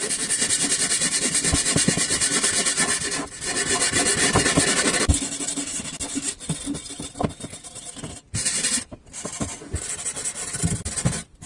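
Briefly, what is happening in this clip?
Hand wire brush scrubbing paint off the metal tubes of a bicycle frame.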